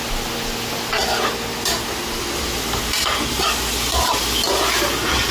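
Diced yellow squash sizzling in a large metal pot while a metal spoon stirs it, with several sharp scrapes and knocks of the spoon against the pot.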